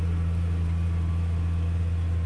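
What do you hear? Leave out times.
Case IH tractor's diesel engine running steadily under load while pulling a disk harrow, heard inside the cab as a heavy, even, low drone.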